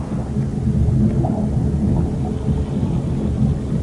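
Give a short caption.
Low, muffled underwater rumble of sea water, steady throughout.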